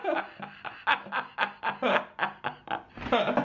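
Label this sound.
laughter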